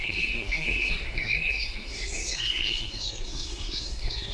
Bratislava, Slovakia - Evening birdsongs in Little Carpathians forest
Part of bird evening chorus in forest (deciduous| in Small Carpathian mountains near Bratislava.